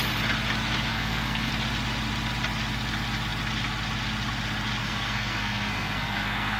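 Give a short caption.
Kioti CK3510SE compact tractor's diesel engine running steadily.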